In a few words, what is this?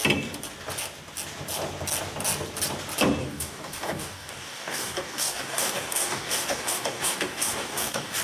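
ratchet wrench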